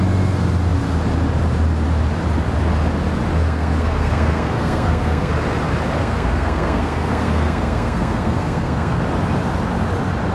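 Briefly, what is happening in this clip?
Street traffic noise.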